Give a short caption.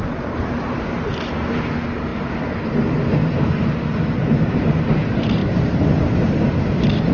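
Alstom X'Trapolis Modular electric multiple-unit train rolling across a steel truss railway bridge.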